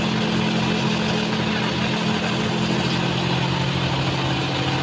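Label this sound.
band sawmill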